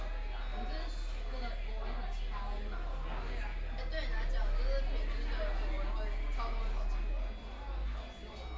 Guangming Rd., Beitou Dist. - In the restaurant
in the Yoshinoya, Ordering counter, Dialogue between high school students, Binaural recordings, Sony PCM D50 + Soundman OKM II